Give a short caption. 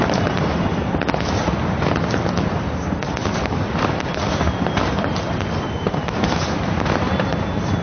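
Fireworks display of aerial shells bursting in quick succession: a dense, continuous run of bangs and crackles over a low rumble.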